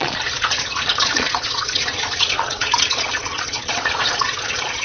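Aquarium filter running: water trickling and splashing from its outflow into the tank, over a steady low pump hum, with a few light clicks.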